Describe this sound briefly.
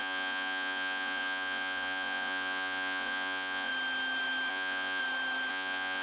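Large-scale RC helicopter's drive spooling up on the bench.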